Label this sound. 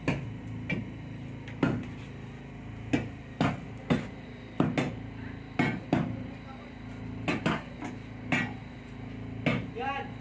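steel bar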